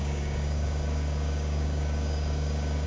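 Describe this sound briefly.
Kubota BX25 subcompact tractor's three-cylinder diesel engine running steadily while it powers the backhoe digging out a maple stump's root. A few faint clicks come through over the engine.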